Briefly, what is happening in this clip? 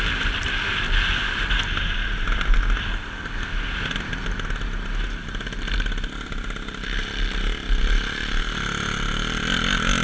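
Dirt-bike engine running ahead at speed, its pitch rising and falling as the rider works the throttle to tow a skier over snow, under a steady hiss of wind and skis on the snow.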